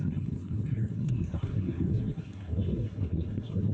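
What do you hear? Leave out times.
Wind buffeting an open microphone: a loud, uneven low rumble, with faint short high chirps above it.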